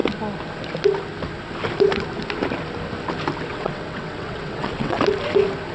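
Small waves slapping and knocking irregularly against a boat's hull over a faint steady hum.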